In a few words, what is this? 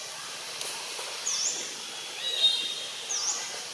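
bird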